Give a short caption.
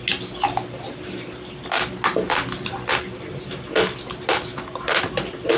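Close-miked crunching of raw, uncooked Dinurado white rice being chewed.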